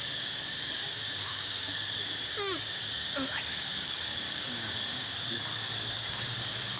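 A steady insect chorus with a constant high buzz in forest. About two and a half seconds in, a brief squeaky animal call cuts through, followed half a second later by two shorter ones.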